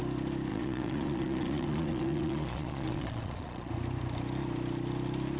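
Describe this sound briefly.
Polaris Predator 500 quad's single-cylinder four-stroke engine running under way. Its pitch climbs and drops again and again with the throttle and gear changes, over a steady rushing noise of wind and tyres.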